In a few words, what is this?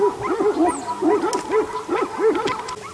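animal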